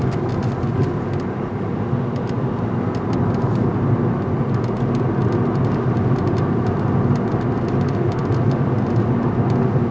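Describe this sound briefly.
Car running along a road, heard from inside the cabin.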